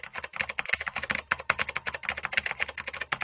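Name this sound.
computer keyboard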